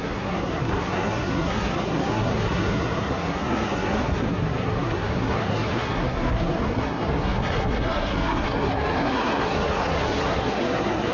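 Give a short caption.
Ocean surf breaking and washing up a sandy beach, a steady rushing wash that swells and eases, with wind buffeting the microphone.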